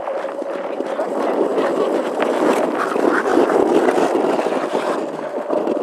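Skate blades and a person's body sliding over lake ice: a rough scraping hiss, louder in the middle.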